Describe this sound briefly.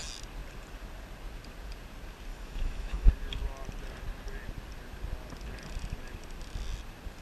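A fly reel's click drag buzzing in several separate spurts as a hooked steelhead pulls line off, over low wind rumble on the microphone.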